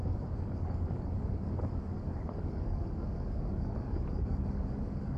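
A steady low outdoor rumble with a faint hum under it, and a few short faint chirps here and there.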